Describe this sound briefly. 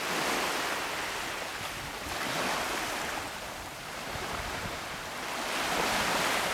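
Small waves washing onto a sandy beach.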